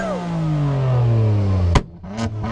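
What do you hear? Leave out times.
R33 Nissan Skyline's engine revved hard in place, over and over, each rev climbing and falling back.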